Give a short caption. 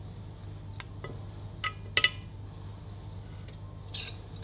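Metal fork and knife clinking and scraping against a ceramic dinner plate as slices of roast meat are laid on it: a dozen or so scattered sharp clinks.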